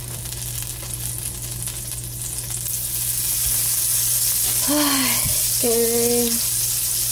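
Butter and pancake batter sizzling in a hot nonstick frying pan; the sizzle grows louder about halfway through as more butter melts in the pan. Two short hum-like tones come near the end.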